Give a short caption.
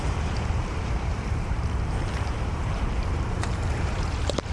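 Wind buffeting the microphone in a steady low rumble, with the sea washing in behind it and a few faint clicks.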